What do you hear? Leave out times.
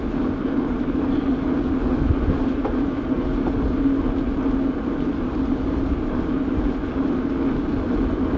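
Bicycle rolling over asphalt.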